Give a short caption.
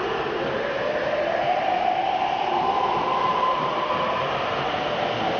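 Electric train accelerating away, its motor whine made of several tones that climb slowly in pitch, over a steady rumble of wheels on rail.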